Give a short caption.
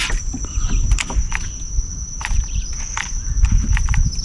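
A spinning rod casting a surface stick lure.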